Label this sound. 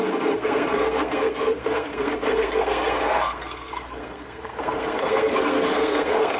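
drill press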